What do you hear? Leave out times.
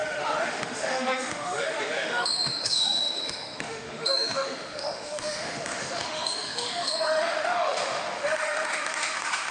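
Basketball game on a hardwood gym floor: a ball bouncing repeatedly as it is dribbled, sneakers squeaking in short high chirps, and players' voices calling out.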